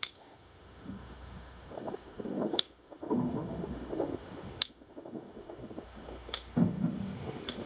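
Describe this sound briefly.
Farrier's trimming tools working a horse's hoof: several sharp snaps at irregular intervals, with scraping in between. A steady high insect chirping runs underneath.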